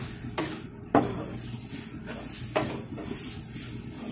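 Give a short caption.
Wooden spatula scraping and stirring grated coconut around a nonstick frying pan, the coconut being cooked until fairly dry. Short scrapes with a few sharp knocks of the spatula against the pan.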